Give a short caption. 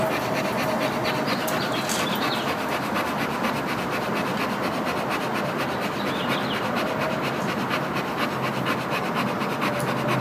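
Brittany dog panting steadily while towel packs are pressed and rubbed on her belly, with faint bird chirps now and then.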